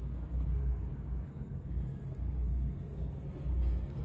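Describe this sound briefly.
Low, uneven rumble of wind buffeting the phone's microphone on the balcony of a ship under way, swelling and easing in gusts over a steady low hum.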